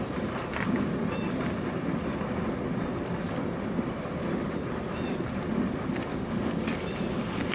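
Steady wind rumbling on the microphone, with a constant thin high-pitched hiss or whine above it.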